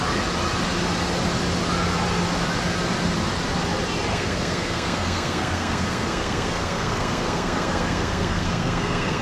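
Steady, even rushing ambience of an indoor aquarium exhibit hall, with a low steady hum underneath and no distinct events.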